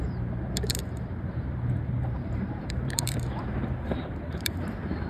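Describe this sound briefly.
Soft wet squishing with scattered sharp clicks as fingers dig pearls out of a pearl clam's soft flesh.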